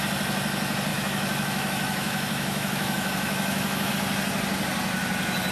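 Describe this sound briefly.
Caterpillar D9N bulldozer's diesel engine running steadily.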